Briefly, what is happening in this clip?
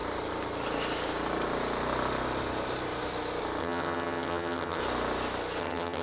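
Motorcycle running steadily along the road.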